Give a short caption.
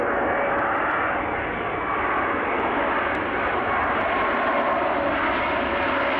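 Boeing 777-300 twin-engine jet airliner on final approach passing low overhead.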